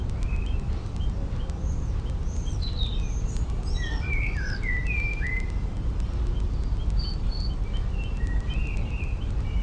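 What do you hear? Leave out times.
Small songbirds singing and chirping in short, varied high phrases over a steady low rumble.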